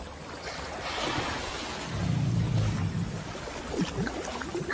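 Water splashing and churning as crocodiles thrash in the shallows, strongest a second or two in, with a low rumble about two seconds in.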